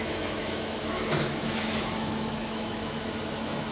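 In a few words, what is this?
elevator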